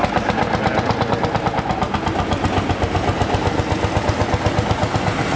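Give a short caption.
Vintage farm tractor engines driving past one after another while climbing a slope, each running with a fast, even exhaust beat that swells as a tractor passes close.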